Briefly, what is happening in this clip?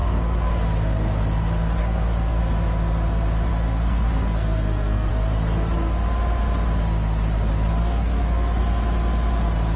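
Bobcat 864 compact track loader's diesel engine running steadily under load as the machine pushes and grades dirt with its bucket, with a whine above it that wavers in pitch.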